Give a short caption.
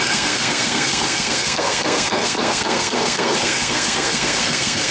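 Hand hammer striking red-hot steel held on a vise-mounted anvil block, in short bursts of quick blows with pauses between them. A steady background roar runs underneath.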